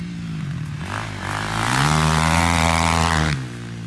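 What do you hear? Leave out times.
Yamaha 450 dirt bike's single-cylinder four-stroke engine revving repeatedly through wheelies, its pitch climbing and dropping several times.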